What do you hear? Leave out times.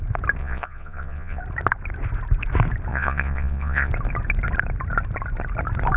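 Muffled, low rumbling and gurgling of stream water heard through an action camera's microphone held underwater, with water moving against the camera housing.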